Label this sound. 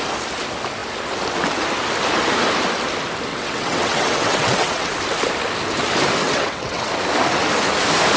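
ocean waves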